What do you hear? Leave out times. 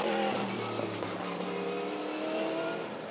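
Sauber-Mercedes C11's twin-turbo 5.0-litre Mercedes M119 V8 race engine slowing into a corner, its pitch falling in steps as it downshifts.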